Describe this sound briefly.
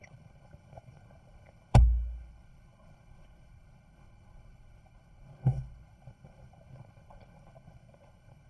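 Underwater sound picked up by a camera in shallow sea water: a faint steady hiss with scattered small clicks.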